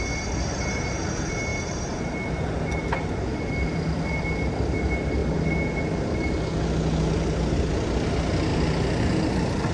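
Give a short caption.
Steady road and riding noise from a moving bicycle, with motor traffic passing.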